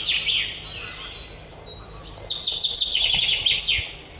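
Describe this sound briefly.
Small songbirds singing: a string of high, short falling notes.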